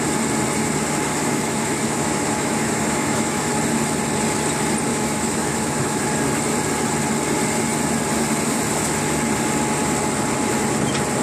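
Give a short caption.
Diesel engine of a tracked heavy machine running steadily while it travels, heard from on board.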